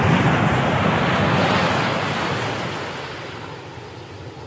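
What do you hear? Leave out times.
Ocean surf washing onto a beach.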